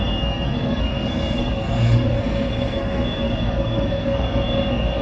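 Steady low rumble with a faint, constant electrical-sounding hum: background noise with no distinct event.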